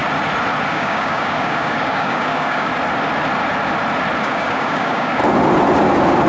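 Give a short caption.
Steady cabin noise of a Boeing 777-300ER in flight: an even rushing hum with no distinct events.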